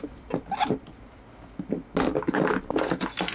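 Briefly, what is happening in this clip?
Metal chains and a padlock rattling and clinking against a hard plastic box as the lock is undone and the chains pulled free, with sharp clicks and clatters in quick runs.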